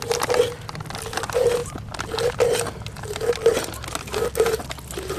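Knife scoring a large whole fish, crunching through its scales and skin in repeated strokes about twice a second.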